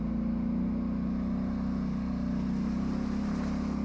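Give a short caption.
Polaris Sportsman 850 ATV's parallel-twin engine running under throttle. Its speed dips and picks up again several times as the throttle is eased off and opened.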